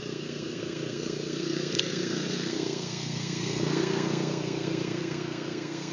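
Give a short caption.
A motor vehicle passing by.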